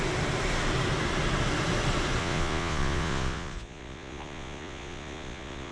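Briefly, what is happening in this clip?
Steady rush of airflow around a K13 glider's cockpit in flight.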